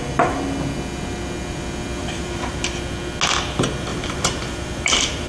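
Scattered light clicks and taps of small metal hardware, screws and aluminium hanging clips, being handled and set down on a wooden panel. There are two clicks at the start, a quiet stretch, then a quicker run of about six clicks in the last few seconds.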